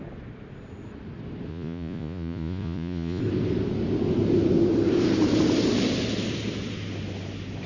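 Space shuttle orbiter gliding in unpowered just above the runway before touchdown: a rushing air noise that swells over a few seconds, is loudest about five to six seconds in, then eases slightly, over a steady low hum.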